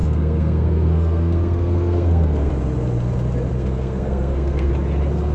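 Diesel engine of an Optare Spectra double-decker bus on a DAF DB250 chassis running under load. The engine note is steady, then drops in pitch about two seconds in.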